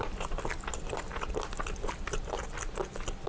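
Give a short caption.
Close-miked chewing and eating sounds: a person eating spicy braised chicken, with many irregular wet mouth clicks and smacks.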